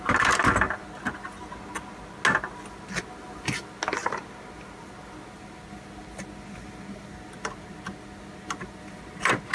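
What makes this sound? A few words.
RAM module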